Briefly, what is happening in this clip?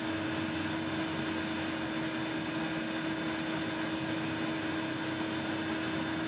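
Handheld rotary tool running steadily while sanding a piece of G-10 fibreglass, its motor making a steady high hum.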